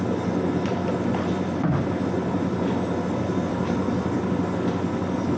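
A hot glue gun set down on a table with a single sharp knock about one and a half seconds in, over a steady low hum of room noise.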